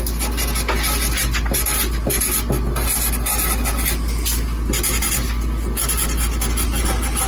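Felt tip of a Sharpie marker scratching across drawing paper in short, quick strokes while lettering, with one small knock near the end.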